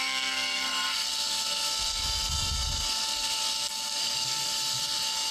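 CNC mill cutting a steel gasblock with a carbide end mill under flood coolant, a steady machining whine made of several tones. A low rumble rises about two seconds in and stops a second later, and there is a short click near the end.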